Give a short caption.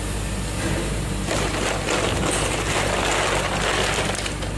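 A plastic scoop digging through a pile of solid tube ice in a plastic tub, the ice pieces clattering and crunching against each other.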